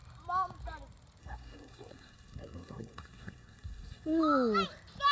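Children shouting and calling out during play, without clear words: short calls early on, a long falling yell about three-quarters of the way in, and a loud high-pitched shout near the end.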